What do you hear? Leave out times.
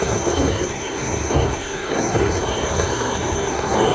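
Handheld electric mixer running steadily, its beaters churning cake batter in a stainless steel bowl.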